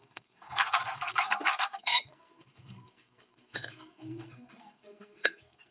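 Metal spoon stirring and scraping in a ceramic bowl of sauce: a short scraping rush about half a second in, followed by a few light clinks.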